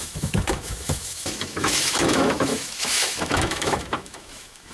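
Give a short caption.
A series of scattered knocks and thuds with quiet gaps between them.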